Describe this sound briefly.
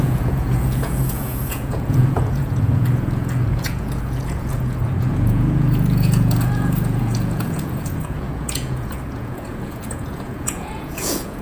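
A person chewing a mouthful of rice close to the microphone, with scattered wet mouth clicks.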